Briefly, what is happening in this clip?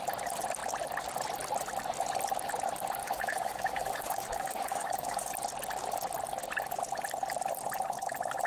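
Aquarium water bubbling and trickling steadily from the tank's aeration, with many small scattered pops.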